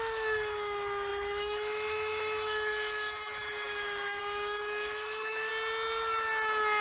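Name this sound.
rotary tool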